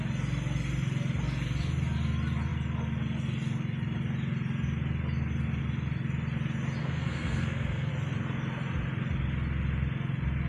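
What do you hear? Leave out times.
A steady low mechanical hum with a constant hiss above it.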